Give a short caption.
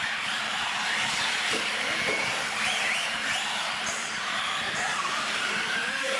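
Several radio-controlled UTV trucks driving at once, their small electric motors whining and gliding up and down in pitch as they speed up and slow down.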